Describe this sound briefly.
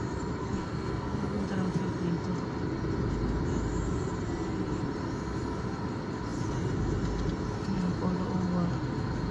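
Steady rumble of a car's engine and tyres heard from inside the cabin as it moves slowly, with faint voices now and then.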